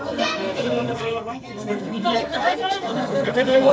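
Several people talking over one another: indistinct chatter of a small gathering.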